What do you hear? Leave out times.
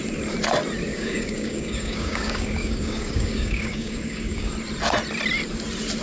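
Popping cork jerked across the water's surface.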